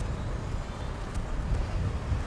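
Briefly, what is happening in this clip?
Outdoor ambience.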